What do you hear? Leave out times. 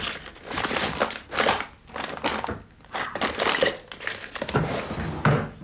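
Irregular knocks, thuds and rustles of papers and objects being handled at a wooden desk.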